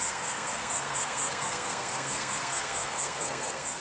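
Insect chirping: a short high pulse repeating evenly about four times a second, over a steady background hiss.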